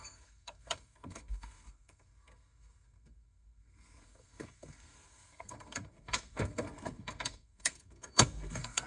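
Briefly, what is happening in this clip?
Plastic interior trim panel being worked loose by hand: a series of sharp snaps, clicks and knocks as its retaining clips are pried.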